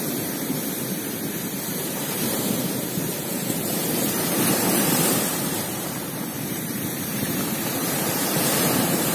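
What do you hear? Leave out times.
Sea surf breaking and washing over rocks and a pebble shore.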